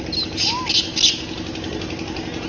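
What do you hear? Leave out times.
A steady mechanical drone with a fast, even pulsing rattle, like a motor or machine running, throughout.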